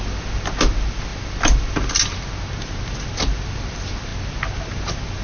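Clear slime mixed with crushed eyeshadow being pressed and kneaded by hand, giving scattered sharp, wet clicks and pops as air pockets burst: about half a dozen, the loudest just after the start and several close together around one and a half seconds in.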